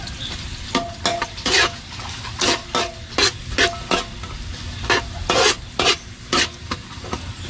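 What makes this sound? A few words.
frying food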